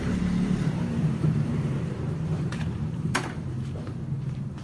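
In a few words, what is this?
vehicle engine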